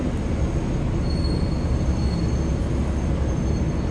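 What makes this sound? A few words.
ambient noise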